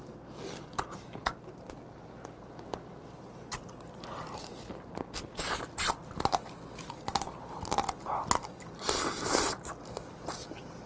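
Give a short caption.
A person eating Korean blue crab (kkotge) close to the microphone: biting and chewing crab pieces, with irregular sharp crunches and clicks from the shell.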